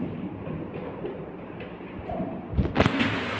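Wooden school desks shifting and scraping on a hard floor as a person climbs between them, with a heavy thump about two and a half seconds in.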